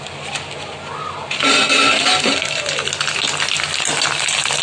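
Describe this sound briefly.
Nachni (ragi) papad deep-frying in hot oil in a steel kadhai.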